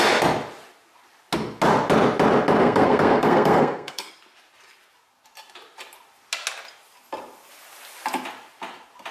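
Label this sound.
hammer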